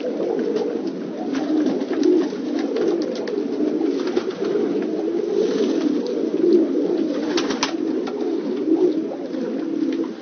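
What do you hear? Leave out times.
A flock of domestic pigeons cooing without a break, many low coos overlapping. Now and then there are short rustling noises.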